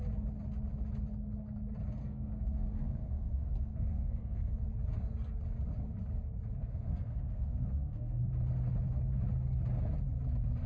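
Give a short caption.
Bus engine and road noise heard inside the cabin while driving.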